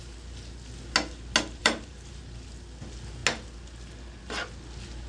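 A metal spoon stirs and scrapes chicken sisig around a nonstick frying pan, clacking sharply against the pan several times at uneven intervals over a sizzle of the frying mix.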